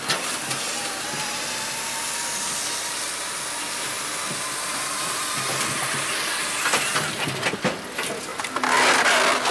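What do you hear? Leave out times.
Firewood processor at work: its machinery running steadily with knocks and clicks while a log is cut by the circular saw and pushed through the splitting wedge.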